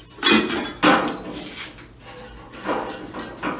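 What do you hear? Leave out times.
Steel sheet-metal strip and pipe being handled on a steel workbench.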